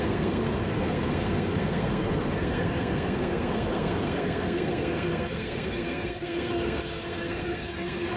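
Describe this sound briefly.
Freight cars of a mixed freight train rolling past, a steady rush of wheels on rail with high-pitched wheel squeals that come and go.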